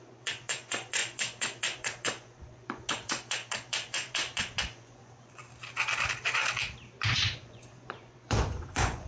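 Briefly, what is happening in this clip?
Flintknapping a Georgetown flint biface. There are runs of quick, even scraping strokes as the edge is abraded, and between them single sharp cracks as a billet strikes flakes off the stone, about eight in all.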